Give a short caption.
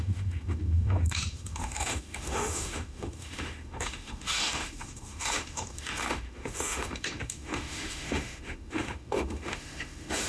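Close-miked chewing of fried, breaded, cheese-filled bites: soft crunches, sharp mouth clicks and wet chewing.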